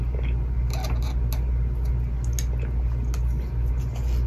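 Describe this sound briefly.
Light eating sounds: a plastic fork clicking and scraping on a plate, fingers picking at chicken, and chewing, heard as scattered small clicks and taps. A steady low hum runs underneath.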